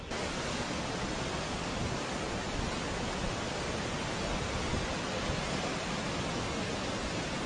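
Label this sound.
floodwater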